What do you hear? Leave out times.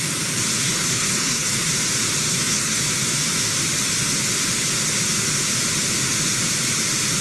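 Steady rush of flowing river water, an even hiss with no distinct events.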